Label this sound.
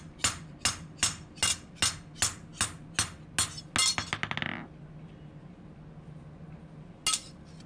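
hammer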